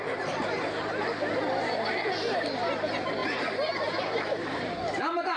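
Many people chattering at once, indistinct overlapping voices in a large hall over a steady low hum, with one voice standing out more clearly near the end.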